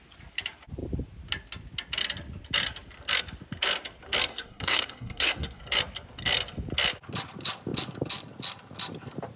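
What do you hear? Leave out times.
Ratchet strap being cranked to cinch down a load.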